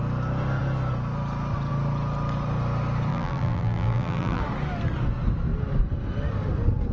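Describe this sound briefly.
Motorcycle engine running while riding.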